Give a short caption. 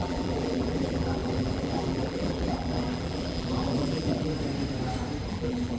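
A diesel-hauled passenger train arriving along the platform.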